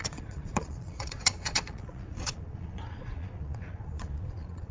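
Scattered light clicks and ticks of pliers gripping and twisting a pump-duce unit injector in a 1.9 TDI cylinder head, working it loose from its bore. The plainest clicks come about one and a half and two and a half seconds in.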